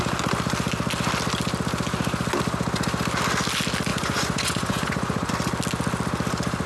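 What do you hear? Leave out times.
Small engine of a high banker's water pump running steadily.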